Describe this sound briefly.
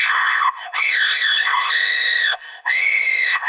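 Girls screaming: a string of about ten high-pitched shrieks with short silent gaps between them, some falling in pitch and some held steady.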